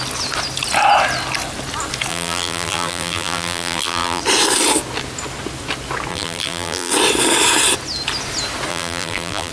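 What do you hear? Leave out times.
Close-miked eating.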